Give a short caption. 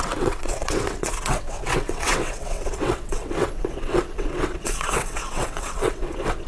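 A person biting and chewing pieces of crunchy purple crystalline food close to a clip-on microphone.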